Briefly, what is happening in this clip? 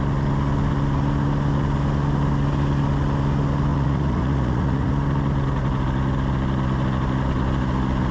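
Engine and propeller of a tandem paramotor trike running in flight.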